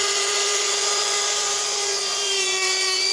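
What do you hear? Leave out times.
Ryobi trim router running at full speed, its steady high whine routing a hinge mortise into the edge of a wooden window sash.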